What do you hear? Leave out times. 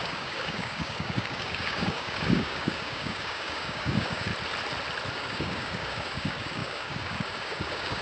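Flood-swollen creek rushing steadily, its fast muddy current breaking around tree trunks.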